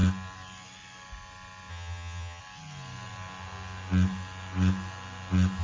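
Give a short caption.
Hummingbird Bronc V2 wireless rotary tattoo machine with a 15 curved magnum needle cartridge running with a steady buzz.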